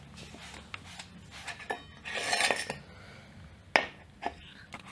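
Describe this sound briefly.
Small scattered clicks and scrapes of cats nosing at an emptied metal food plate on a wooden floor.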